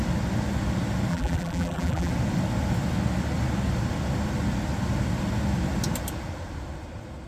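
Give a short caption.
Gas furnace running steadily, its blower loud and low, working normally with no fault code after the limit switch problem was dealt with.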